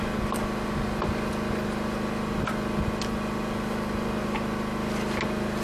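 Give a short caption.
A hammer striking a steel punch held against a wooden boat's planking, knocking out the old fastenings: sharp metallic strikes, single or in quick groups of two to four, with long pauses between.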